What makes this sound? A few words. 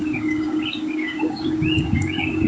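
bird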